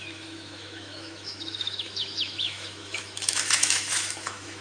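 Birds chirping: a quick run of falling chirps a couple of seconds in, then a brief cluster of sharp, louder calls, over a steady low hum.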